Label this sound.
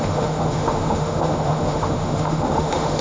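simmering stew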